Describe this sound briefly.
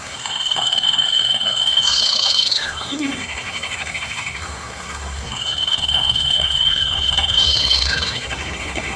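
Shallow stream running over rocks, with animal calls repeating over the water.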